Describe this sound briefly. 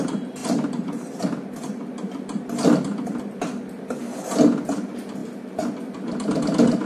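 A spatula scraping and stirring wheat flour around a kadhai (Indian wok) in quick, irregular strokes, a few of them louder. The flour is being slow-roasted in ghee over a low flame and has turned brownish.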